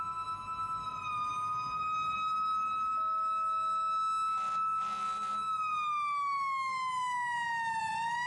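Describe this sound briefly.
Fire engine siren.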